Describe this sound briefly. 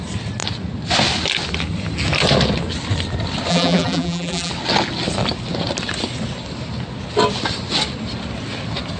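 Steel shovel scraping and digging through broken concrete rubble, with irregular scrapes, knocks and clinks of the chunks as debris is cleared out of an opened concrete tomb niche.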